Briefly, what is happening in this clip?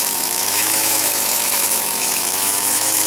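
Gas string trimmer running, its engine pitch rising and falling over and over as the throttle is worked while the line cuts grass, over a steady high hiss.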